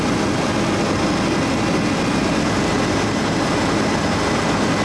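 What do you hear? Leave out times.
Bell 407 helicopter in steady cruise flight, heard from inside the cabin: a dense, deep rotor and airframe rumble with a constant whine of several high tones from its single Rolls-Royce 250 turboshaft engine, unchanging throughout.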